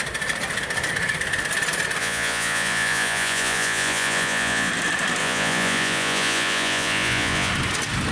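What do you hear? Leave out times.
Miniature railway locomotive running along the track.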